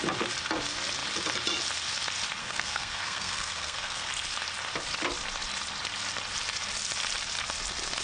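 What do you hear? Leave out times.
A thick steak sizzling hard in hot butter in a cast iron pan as it is laid in for the final sear of a reverse sear, with a few sharp pops of spattering fat.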